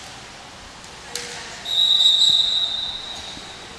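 A single volleyball bounce on the hardwood gym floor, then the referee's whistle in one steady blast of about a second and a half. The whistle stops play for a check on whether the correct Quakertown player is serving.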